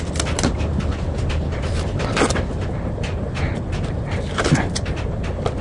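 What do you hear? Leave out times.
Kitchen scissors snipping as rockfish are trimmed: a scattering of faint, sharp snips and clicks.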